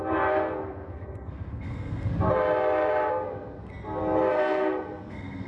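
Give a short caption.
An Amtrak P42DC diesel locomotive sounds two long horn blasts as it comes through. The rumble and wheel clatter of the locomotive and its passenger cars rolling past follow.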